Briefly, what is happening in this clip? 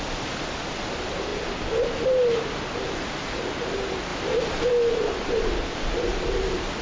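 An owl hooting in runs of short notes over a steady wind hiss.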